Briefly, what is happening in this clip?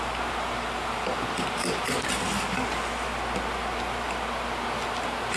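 Scattered light clicks and taps of hand marking tools: a steel rule, a small square and marking gauges set down and shifted against wooden lattice bars while lines are scribed. About a dozen short sharp clicks.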